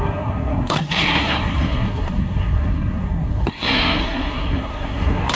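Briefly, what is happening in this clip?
Aerial firework shells bursting at a fireworks display.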